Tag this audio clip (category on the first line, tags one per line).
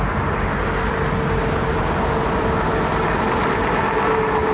Sound effects > Vehicles
highway
road
truck